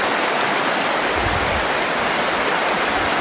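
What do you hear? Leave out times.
Steady rushing of a shallow, rocky river running over rapids, with low gusts of wind buffeting the microphone.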